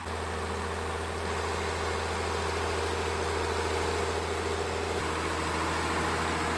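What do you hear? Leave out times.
Fiatagri 160-90 DT tractor's six-cylinder turbocharged 8.1-litre Fiat diesel engine.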